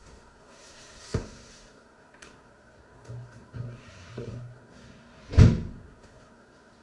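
Knocks and bumps of household handling: a sharp knock about a second in, softer bumps after it, and a louder thud about three-quarters of the way through.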